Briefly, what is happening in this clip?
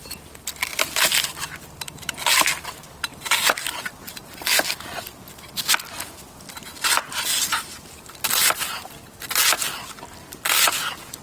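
Cleaver slicing through a red onion on a wooden chopping board.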